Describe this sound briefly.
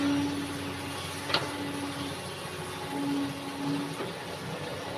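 Kobelco hydraulic excavator working while it digs and loads a dump truck: the diesel engine runs steadily under load while a humming tone from the hydraulics comes and goes and bends in pitch. Several sharp metallic clanks and knocks from the bucket and boom are scattered throughout.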